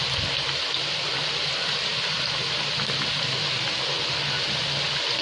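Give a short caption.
Moringa-leaf bondas deep-frying in hot oil: a steady sizzle with scattered sharp crackles and clicks.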